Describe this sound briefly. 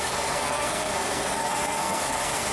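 Spray-tan machine's turbine blower running steadily, pushing air and tanning solution through the hose and hand-held spray gun as a continuous airy rush.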